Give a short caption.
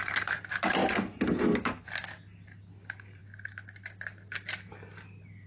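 Clicks and light clatter of small hard plastic and metal parts being handled.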